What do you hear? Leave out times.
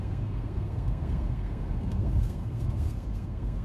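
Steady low road and engine rumble of a car driving, picked up inside the cabin by a dashcam.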